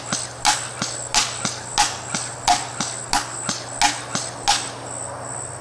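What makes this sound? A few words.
airsoft gun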